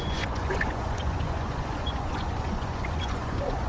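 Soft water sounds from a hooked common carp splashing at the surface as it is played towards the landing net, over a steady low rumble.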